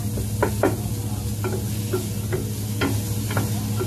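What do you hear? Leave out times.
Sliced shallots and aromatics sizzling in a copper-coloured square nonstick pan, with irregular clicks and scrapes of a wooden spatula stirring them against the pan. A steady low hum runs underneath.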